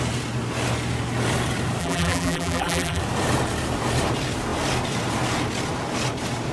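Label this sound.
car engine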